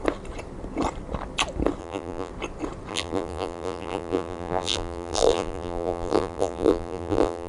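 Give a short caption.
Crisp raw green mango being bitten and chewed: a steady run of crunches and wet chewing.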